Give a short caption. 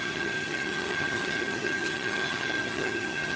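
Mixed freight cars (covered hoppers, tank cars and boxcars) rolling past on their steel wheels, a steady rumble and rattle from the trucks, with a steady high-pitched ring over it.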